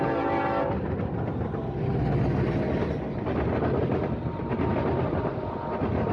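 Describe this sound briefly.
Norfolk Southern freight train's horn blowing several blasts as it approaches a grade crossing, growing louder.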